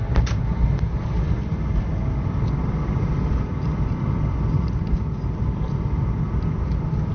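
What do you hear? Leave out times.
Car driving on the road: a steady, loud low rumble of engine and tyre noise.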